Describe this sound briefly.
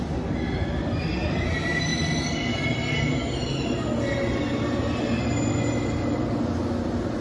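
JR Kyushu 813 series electric train pulling into the platform and braking to a stop: a steady rumble of wheels on rails.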